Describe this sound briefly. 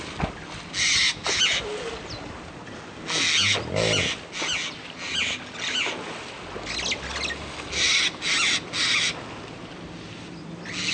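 A crowded pod of hippos in a river: repeated short splashes and sprays of water come in clusters.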